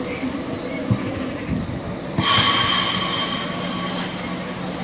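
A goat snorting once, suddenly and fairly loudly, about two seconds in, over a faint outdoor background of birds and insects.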